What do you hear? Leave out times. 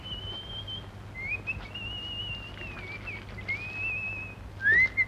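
A man whistling a slow tune in long held notes, the pitch wavering slightly on each note and stepping gradually lower over the phrase, with a steady low hum underneath.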